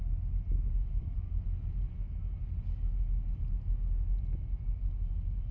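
A steady low rumble with wind buffeting the microphone, and little higher-pitched sound over it.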